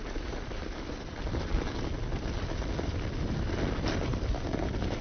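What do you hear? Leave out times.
Mountain bike riding fast down a snow-covered road: steady wind rush on the microphone over a low rumble of tyres rolling on snow, with scattered crackles from the tyres and bike.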